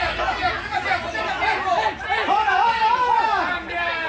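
Several voices talking and calling out over one another around a football pitch, an indistinct chatter with no single clear speaker.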